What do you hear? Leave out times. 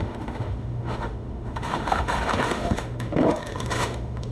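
Crinkling and rustling of a brownie mix's cardboard box and plastic inner bag being handled and opened, with scattered clicks and knocks and a few louder stretches of crinkling.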